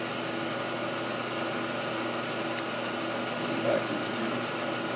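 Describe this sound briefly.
Steady machine-shop hum with several fixed tones, a fan or idle machinery running.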